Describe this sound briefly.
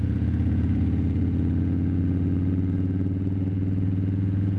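Harley-Davidson V-twin motorcycle engine running steadily under way, heard from the rider's position.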